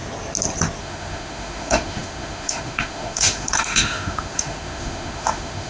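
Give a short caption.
Computer mouse clicking: about a dozen short, sharp clicks at irregular intervals, some in quick pairs.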